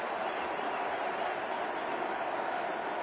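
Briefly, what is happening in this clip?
Large stadium crowd cheering and applauding steadily.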